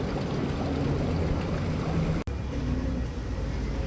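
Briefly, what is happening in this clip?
Steady low rumbling background noise, cut off sharply by two brief dropouts.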